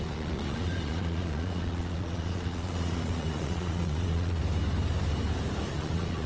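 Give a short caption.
Steady low rumble of motor traffic.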